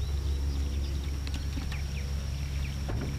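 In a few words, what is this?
trolling motor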